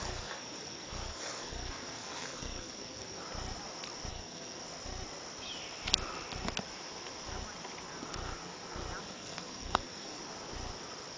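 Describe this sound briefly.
Steady high-pitched chorus of insects singing in the summer grass, unbroken throughout.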